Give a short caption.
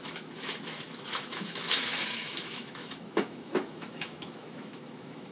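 Plastic toy track pieces clicking and clattering as they are handled and fitted together.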